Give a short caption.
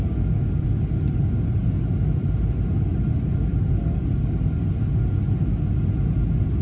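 Steady low rumble inside the cabin of a Boeing 777-300ER airliner: its GE90 engines and airflow noise, with a faint steady high tone over it.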